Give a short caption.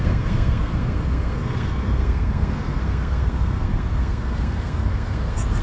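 Urban street traffic.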